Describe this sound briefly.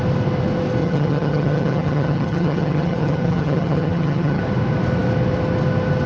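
Steady cabin noise of a Boeing 737 airliner in flight, heard from a window seat over the wing: a dense rumble of jet engines and rushing air with a few steady whining tones over it.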